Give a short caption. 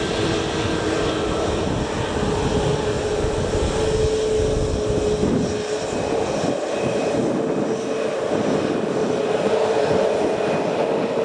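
Boeing 737 MAX 8's CFM LEAP-1B turbofans at low power as the airliner taxis slowly along the runway: a steady jet whine with a few held tones.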